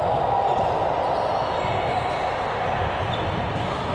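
Steady echoing din of a game in progress in an indoor gym, with low thuds of play and faint voices in the hall.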